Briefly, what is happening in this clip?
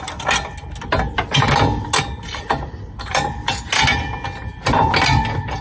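Irregular metal clanks and knocks, some with a short ring, from the steel disc gang of an ATV/UTV disc harrow being handled and fitted to an implement bar.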